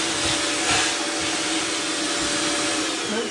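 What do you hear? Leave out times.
Corded electric vacuum cleaner running steadily with occasional knocks against the surface being cleaned.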